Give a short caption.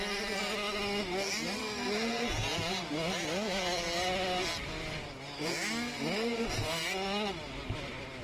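A KTM 65 SX youth motocross bike's small two-stroke engine racing hard, its pitch revving up and falling back again and again through gear changes, jumps and corners.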